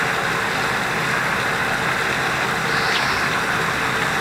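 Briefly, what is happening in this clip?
Steady rushing of flowing water.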